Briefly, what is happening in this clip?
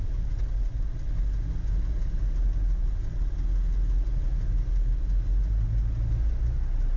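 Heavy engine running steadily with a loud low rumble, heard from inside a truck cab on a ferry's vehicle deck.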